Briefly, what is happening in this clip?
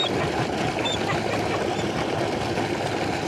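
Steady rushing background noise.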